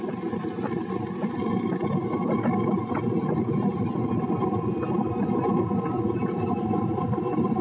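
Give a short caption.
Motorcycle engine running steadily while riding.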